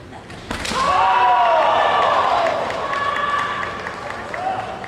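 A sharp crack of a bamboo shinai strike about half a second in, followed at once by a loud, long kiai shout that trails off into shorter shouts. Referees' flags go up afterwards, so this is the sound of a scoring strike.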